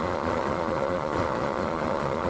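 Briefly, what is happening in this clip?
Steady mechanical hum of a train standing in the station, with a few constant tones held throughout.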